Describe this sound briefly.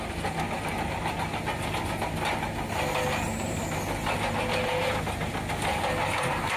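Rail excavator's diesel engine running steadily under load while its ballast undercutter chain cuts through the track ballast, with irregular clatter and knocks from the stones.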